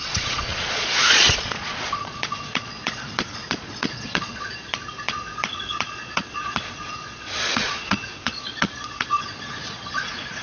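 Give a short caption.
Tent stake being driven into the ground.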